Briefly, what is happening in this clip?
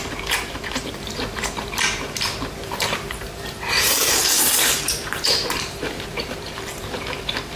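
Close-up eating sounds: biting and chewing a skewer of scored, mala-spiced abalone.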